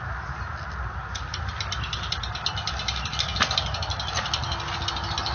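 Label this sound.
bicycle freehub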